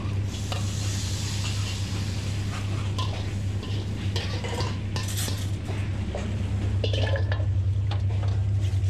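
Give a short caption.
Metal ladle scraping and clanking against a carbon-steel wok as food is stir-fried and sizzles, with many short knocks of the ladle.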